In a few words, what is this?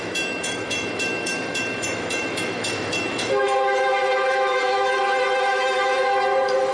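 train horn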